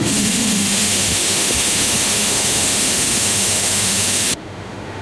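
Compressed air venting from a stationary electric local train: a loud, steady hiss that starts abruptly and cuts off suddenly about four and a half seconds in.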